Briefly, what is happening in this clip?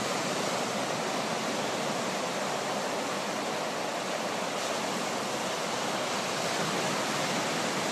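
Ocean surf breaking on a sandy beach: a steady rushing wash of waves that swells a little now and then.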